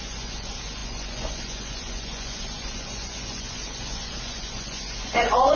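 Steady hiss of vegetables sautéing in two pans on a gas stovetop, with a faint tick about a second in. A woman's voice starts near the end.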